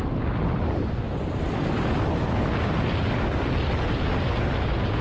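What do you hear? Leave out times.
Wind rushing over the microphone and tyres running on loose gravel as an electric dirt bike gathers speed.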